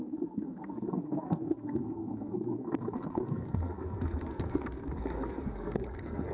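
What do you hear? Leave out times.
Stream water rushing over a stony bed, heard underwater through an SJ4000 action camera's waterproof housing as a dense, low rumbling gurgle, lowered in pitch by half-speed slow motion.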